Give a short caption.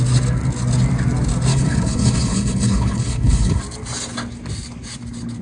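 Hand pallet truck rolling a loaded pallet over a pavement, its wheels rattling and scraping on the surface, over a steady low hum.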